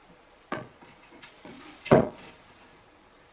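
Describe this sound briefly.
Scattered light knocks and taps of a wooden backsplash trim strip being handled and set against the wall and countertop.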